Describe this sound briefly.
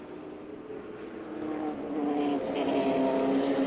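Several race car engines running hard at racing speed on a short paved oval, their mixed engine notes layered over each other.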